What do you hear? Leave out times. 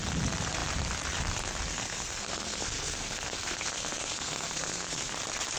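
Heavy rain falling steadily, with many sharp drop ticks close by on a small umbrella held overhead.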